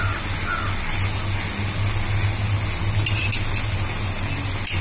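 Sliced bananas sizzling softly in hot ghee in a frying pan, over a low steady hum, while sugar is spooned in. There are a few sharp clicks of a spoon on the pan, the loudest about four and a half seconds in.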